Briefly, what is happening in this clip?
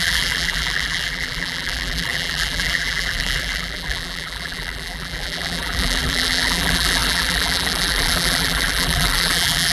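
Motorcycle riding on a winding mountain road, its engine noise mixed with loud, steady wind rush on the microphone.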